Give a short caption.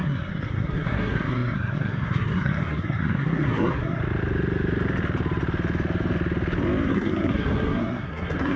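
Beta 200RR two-stroke enduro motorcycle engine riding a trail, its pitch rising and falling with the throttle.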